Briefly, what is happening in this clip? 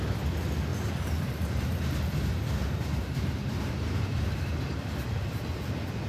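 EMD SD70ACe diesel-electric locomotive, its 16-cylinder two-stroke diesel running under a passing freight train.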